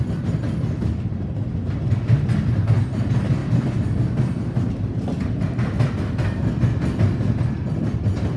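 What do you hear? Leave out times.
A freight train's cars roll past close by: a steady rumble of steel wheels on rail with irregular clanks and clicks.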